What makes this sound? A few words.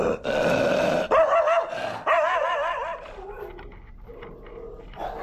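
dogs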